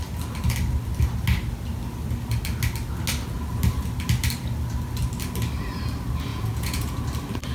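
Wood fire crackling in a wood-burning stove: irregular sharp pops and snaps, a few every second, over a low steady rumble.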